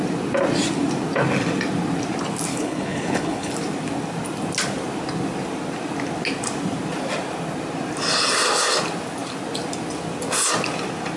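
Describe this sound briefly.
Close-miked chewing of a mouthful of rice, with soft wet mouth clicks.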